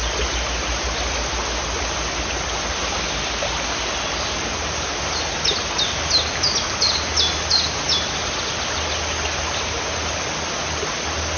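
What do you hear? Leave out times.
Steady rush of a mountain stream cascading down a waterfall.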